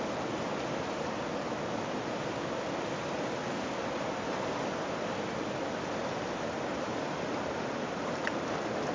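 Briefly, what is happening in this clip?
Zambezi whitewater churning in the Boiling Pot below Victoria Falls: a steady, loud rush of turbulent water.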